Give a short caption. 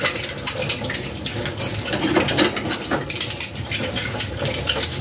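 Dishes being washed under a running tap: a steady rush of water with clinking and clattering of stainless steel pans, a lid and cutlery.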